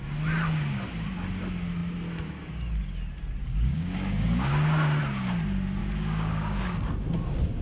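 Ford Transit delivery van's engine revving up and down twice, the second rev bigger, with a rush of noise as the wheels spin on the snow and the van struggles for grip.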